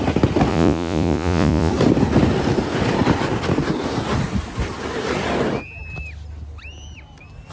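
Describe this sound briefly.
Plastic snow sled sliding down a snowy slope: a continuous scraping hiss with knocks and rattles over bumps.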